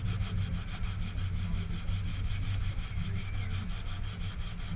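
Hand sanding of a canoe hull with sandpaper: quick, even back-and-forth rubbing strokes, several a second, over a steady low hum.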